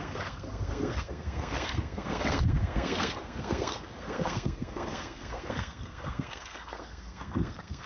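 Footsteps wading through shallow floodwater, a slosh and splash with each step in a steady walking rhythm, with wind buffeting the microphone.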